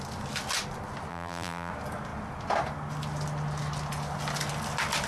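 Plastic packaging crinkling and crackling as a small plucker wheel is unwrapped by hand, with a few sharp crackles about half a second in, near the middle and near the end.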